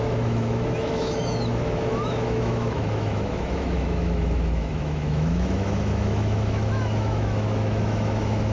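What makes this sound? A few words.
vehicle engine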